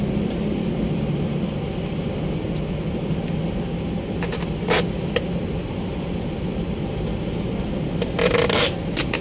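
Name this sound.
duct tape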